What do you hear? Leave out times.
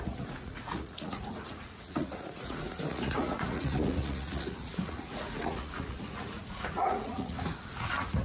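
Pygmy goats bleating now and then.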